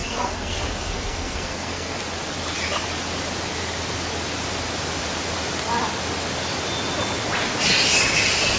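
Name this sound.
camera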